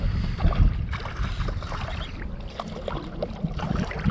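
Wind buffeting the microphone, with light, irregular splashing of shallow water.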